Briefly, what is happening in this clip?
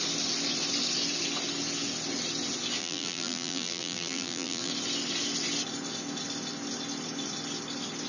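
Hot oil sizzling steadily in a kadhai with fried bitter gourds.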